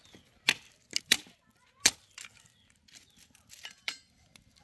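Cooking utensils and pots clinking and knocking against each other: about half a dozen sharp, irregular strikes.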